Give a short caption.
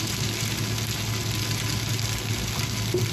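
Shrimp and vegetables sizzling as they are stir-fried in a nonstick frying pan, with a wooden spatula stirring and scraping. The sizzle swells and eases off in spells over a steady low hum, and the spatula knocks sharply against the pan a few times.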